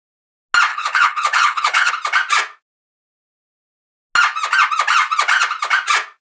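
Tissue rubbed quickly back and forth over the lips, squeaking in short rapid strokes, about four or five a second, in two bouts of about two seconds each, while lip tint is wiped off.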